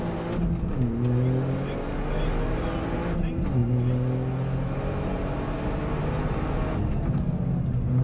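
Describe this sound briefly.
Toyota GR Yaris rally car's 1.6-litre turbocharged three-cylinder engine at full stage pace.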